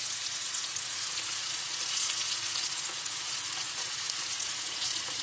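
Steady sizzling of fish frying in hot oil: a batch of whitebait deep-frying in a pan of oil, with cod fillets frying skin-side down.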